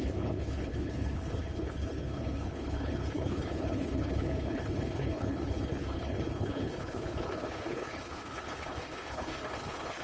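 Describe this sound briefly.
Helicopter turbine and rotor noise heard from inside the cabin: steady whining tones over a deep rumble.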